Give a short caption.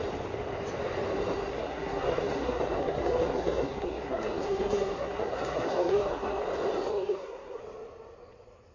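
An Amtrak Superliner passenger train rolling past and fading away as its last cars go by. After a sudden cut the train is heard approaching from a distance, growing louder until its cars pass close by with steady wheel-on-rail noise and some squealing.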